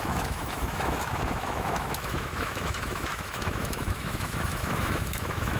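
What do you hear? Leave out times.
Wind rumbling on the microphone.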